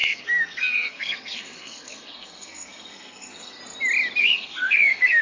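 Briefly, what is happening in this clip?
Songbirds singing.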